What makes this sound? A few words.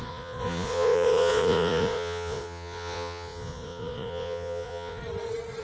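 quadcopter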